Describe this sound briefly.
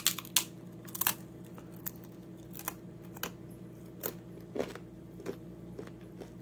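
Tortilla chips topped with corn cheese being bitten and chewed close to the microphone.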